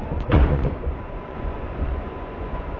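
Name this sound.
subway train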